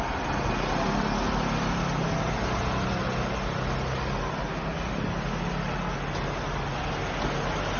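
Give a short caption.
City street traffic noise.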